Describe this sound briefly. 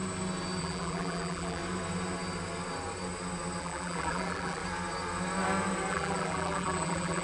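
Quadcopter's four SunnySky A2212 980KV brushless motors and 10-inch propellers running with a steady buzz, heard close up from a camera mounted on its frame.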